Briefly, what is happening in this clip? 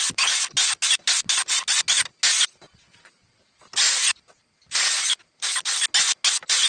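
Makita 18V cordless circular saw making a series of quick, shallow passes through a softwood rail, cutting a row of closely spaced kerfs to waste out a lap joint.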